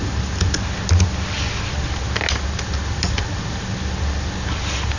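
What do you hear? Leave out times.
Scattered keystrokes on a computer keyboard as a terminal command is typed and entered, a few separate taps spread unevenly over a steady low hum.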